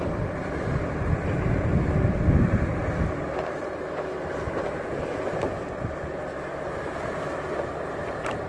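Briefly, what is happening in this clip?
Timberpro 840B forwarder's diesel engine running steadily.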